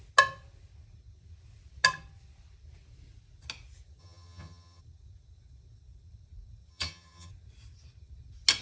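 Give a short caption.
Sharp knocks on a ceramic-coated frying pan as pats of butter go in: five clicks spaced irregularly, the first two ringing briefly, over a low steady hum.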